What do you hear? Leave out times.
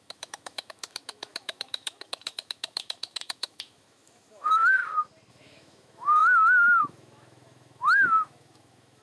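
A person whistling to call a puppy.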